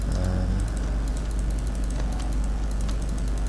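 Irregular small clicks from a computer mouse and keyboard, used while retouching with the clone stamp, over a steady low electrical hum and microphone hiss.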